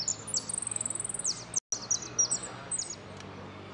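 Saffron finch singing a quick run of sharp, high-pitched notes and short trills for about three seconds, with a brief total cut-out just under two seconds in. A steady low hum runs beneath.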